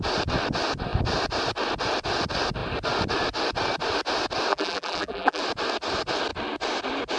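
P-SB7 spirit box sweeping through radio stations: a loud hiss of static chopped into short bursts about five times a second as it jumps from station to station.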